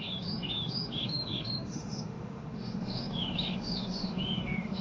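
Songbirds chirping and twittering in quick runs of short high notes, with a steady low hum underneath.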